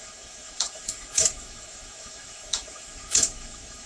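Computer keyboard keys pressed one at a time while commas are deleted from a long number: about five separate clicks with gaps between them, two of them louder.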